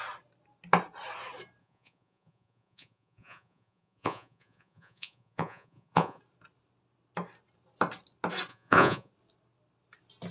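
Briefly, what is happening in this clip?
Kitchen knife chopping soaked wood ear mushrooms on a wooden cutting board.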